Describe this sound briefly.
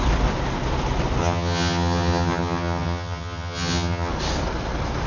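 Low-floor city bus idling at the stop with its door open, its engine a steady low hum. Pneumatic air releases hiss over it.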